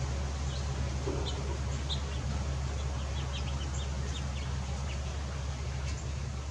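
Small songbirds giving short, high chirps, a dozen or so bunched together in the middle, over a steady low hum that drops away just before the end.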